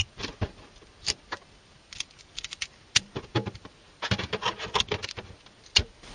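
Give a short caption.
Kitchen shears snipping through the fins of a crucian carp: a scatter of short, sharp clicks and crunches at irregular intervals.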